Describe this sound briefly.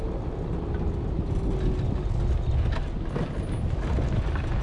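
Steady wind rumble on the microphone and road noise from riding along a paved road.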